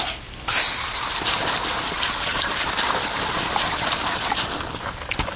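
Garden hose spray nozzle spraying water onto a hanging rabbit carcass, the rinse water splashing off it. The spray starts about half a second in, runs steadily and eases off near the end.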